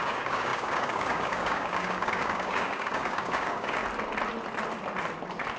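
Audience applauding at the close of a talk: dense, steady clapping that begins to thin out near the end.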